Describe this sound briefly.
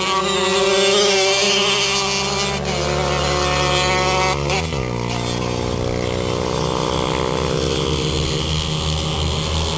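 Several racing motorcycle engines running hard around a short-circuit track, their pitches overlapping and rising and falling.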